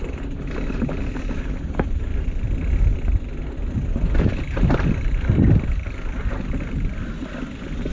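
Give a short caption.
Full-suspension mountain bike ridden over a rough dirt trail: a steady low rumble of tyres and air, broken by frequent knocks and rattles as the bike goes over bumps.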